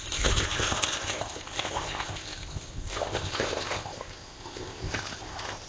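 Water splashing irregularly as a hooked trout thrashes at the surface of a shallow creek and a landing net is dipped in to scoop it.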